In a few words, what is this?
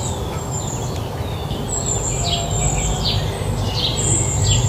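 birds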